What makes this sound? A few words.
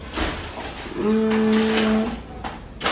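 voice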